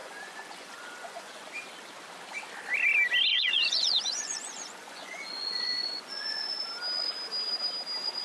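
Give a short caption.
Birdsong over a steady background hiss.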